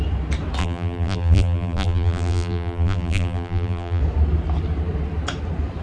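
Eating sounds: chewing and lip smacks on meat on the bone, a scatter of short wet clicks at irregular intervals, over a steady low hum.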